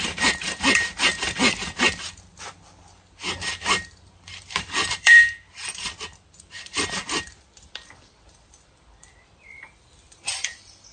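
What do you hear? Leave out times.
Folding bow saw cutting through the trunk of a dead standing birch in fast, steady push-pull strokes. A short burst, a pause.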